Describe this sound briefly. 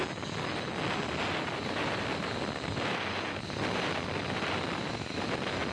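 Power saw cutting a Hardiflex fibre-cement board.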